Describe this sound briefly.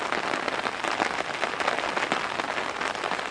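Downpour of heavy rain: a steady, dense hiss of falling water with many small drop ticks.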